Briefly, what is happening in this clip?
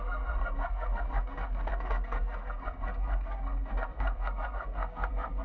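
Formula E single-seater's electric drivetrain whining as it rolls slowly, the high whine wavering up and down in pitch.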